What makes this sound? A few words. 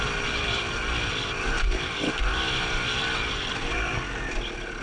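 dirt bike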